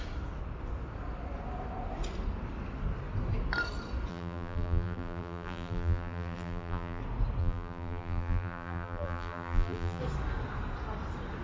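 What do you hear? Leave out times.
Outdoor city ambience: a steady low rumble of traffic, with indistinct voices now and then and scattered light clicks.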